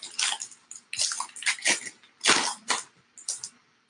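A stack of Allen & Ginter baseball trading cards being flicked through one by one in the hands: thin card stock sliding and snapping against card stock in a run of short, irregular swishes.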